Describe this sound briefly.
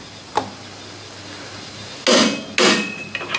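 Tekton half-inch-drive click-type torque wrench, set to 130 foot-pounds, clicking on leaf-spring U-bolt nuts that are at or near torque.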